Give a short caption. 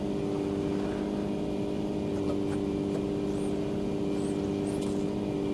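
Bucket truck's engine running steadily at a constant speed, a continuous hum, while its aerial lift boom is in use.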